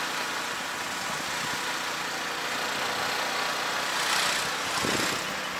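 Auto-rickshaw (tuk-tuk) engine running steadily as it drives, heard from the passenger seat inside the cab. A louder rush of noise swells about four seconds in, and a brief louder rumble comes about five seconds in.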